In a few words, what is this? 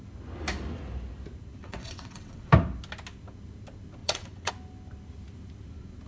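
handling noises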